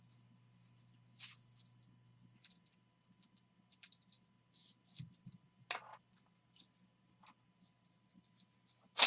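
Trading cards and plastic penny sleeves being handled: light scattered rustles, clicks and slides of card stock and plastic. A much louder rustling burst of about half a second comes near the end.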